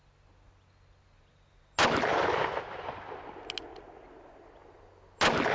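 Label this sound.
revolver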